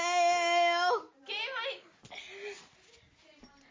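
A girl's voice holding one loud, steady high note for about a second, then a shorter, wavering high call; after that only faint room sounds.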